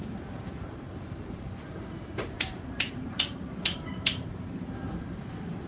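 A quick run of six sharp clicking taps, about two to three a second, starting a little after one and a half seconds in, from painting tools or paint containers being handled while more paint is loaded.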